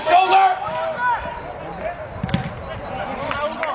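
A soccer ball being kicked on an outdoor pitch: a few short sharp thuds, one about a second in and a quick cluster near the end, with shouting voices across the field at the start.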